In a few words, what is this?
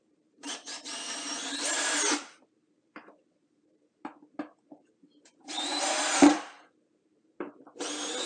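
cordless drill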